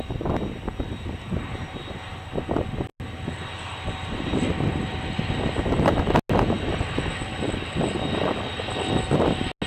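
A passing KiwiRail train: a heavy, continuous rumble that swells and fades unevenly and grows louder near the end. The sound cuts out briefly about every three seconds.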